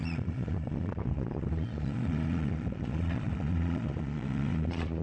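Yanmar VIO27 mini excavator's three-cylinder diesel engine running at a steady speed while the hydraulic boom lifts the bucket, with a single sharp clank about four and a half seconds in.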